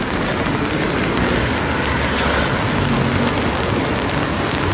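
City street ambience: a steady low rumble of traffic with scattered faint ticks.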